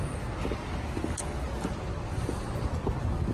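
Street ambience: a steady low rumble of road traffic, with light footsteps and small knocks scattered throughout.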